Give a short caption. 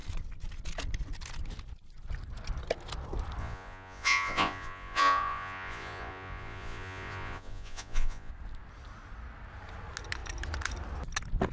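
Metal clinking and knocking of brass propane fittings, the regulator and a wrench being handled.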